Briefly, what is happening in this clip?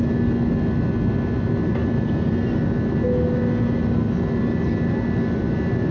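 Jet airliner's turbofan engines at takeoff thrust, heard from inside the cabin.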